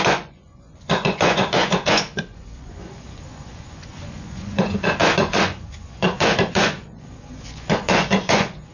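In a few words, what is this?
knocking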